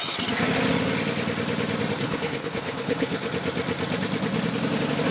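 Engine on a wildland fire truck running, its exhaust pushing open the rain cap on a heat-wrapped exhaust pipe. It is loud and steady with a rapid, even throb.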